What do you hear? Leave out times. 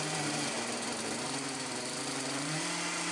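Two-stroke chainsaw engine running under load as it drives a three-phase motor used as a generator, its speed dropping and rising again several times. A high whine rises and falls with it.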